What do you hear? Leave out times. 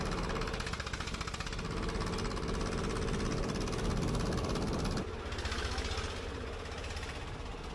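Diesel engine running with a steady, rapid knocking beat and a steady hum underneath.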